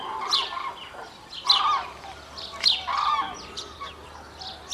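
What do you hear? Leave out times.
A flock of common cranes calling in flight on spring migration.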